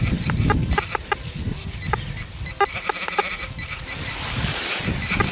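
Makro Racer metal detector giving short, repeated beeps as its search coil is swept back and forth over a buried coin, with the coil rustling through grass and soil. It is a clean, repeatable signal that the detectorist reads as a large tsarist-era coin.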